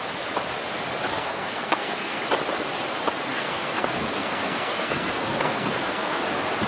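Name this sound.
brook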